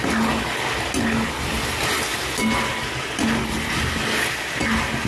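Chicken pieces coated in yogurt and ground spices sizzling in hot mustard oil in a kadai while a spatula stirs and scrapes them, several scraping strokes about a second apart over a steady sizzle. This is the kosha stage, the spices being fried into the meat.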